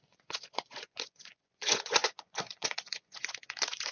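Wrapper of a 2013 Topps Football hobby pack being torn open and crinkled, an irregular run of short crackles and rustles.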